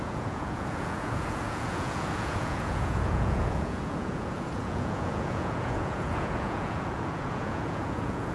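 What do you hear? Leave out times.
Steady rushing wind, swelling and easing.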